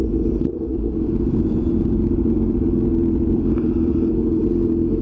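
Honda CB1000 motorcycle's inline-four engine running at a steady, even pitch while the bike rides slowly through a turn, heard from the rider's position.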